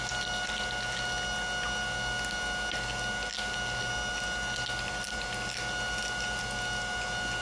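A cat chewing on a raw chicken frame, with scattered short wet crunches and clicks at irregular intervals as it works at the meat and bone. A steady faint hum runs underneath.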